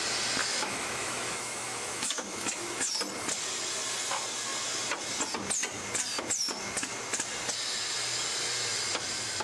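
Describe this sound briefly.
Automated transmission-gear crimp machine's push-off test station running through its cycle.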